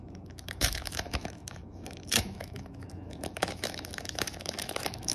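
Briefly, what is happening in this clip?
Foil wrapper of a Yu-Gi-Oh booster pack crinkling and crackling as it is handled, with sharp crackles.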